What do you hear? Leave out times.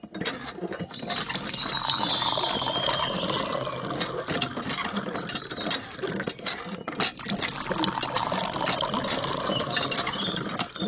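Hand water pump being worked: a squeaking, clicking pump mechanism with water running, going in four long stretches with brief breaks.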